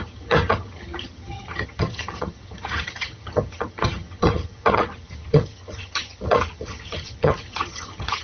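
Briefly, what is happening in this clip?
A person eating rice and dal by hand: fingers mixing the food on a plate and chewing, heard as many short, irregular wet clicks and smacks.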